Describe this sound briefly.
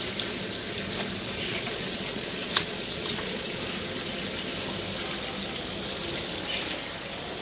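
Water running steadily from a garden hose onto wet paving, a soft even hiss.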